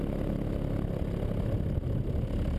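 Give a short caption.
Paramotor engine and propeller running steadily in flight, heard close from the pilot's harness.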